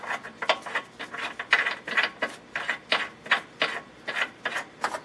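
Irregular metal clicks and scrapes, about two to three a second, as a subframe collar and its bolt are worked up into the subframe by hand.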